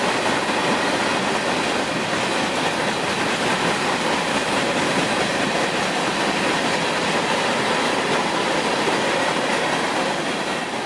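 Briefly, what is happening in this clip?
Freight cars rolling past, with steady noise of steel wheels on the rails.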